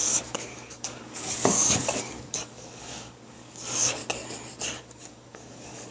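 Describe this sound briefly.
Pencil scratching on paper in short, irregular strokes, close to the microphone.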